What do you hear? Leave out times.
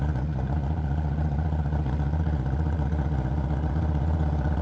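Stage 2 Harley-Davidson Milwaukee-Eight 117 V-twin on a Low Rider S running under way. Its note steps up and down several times.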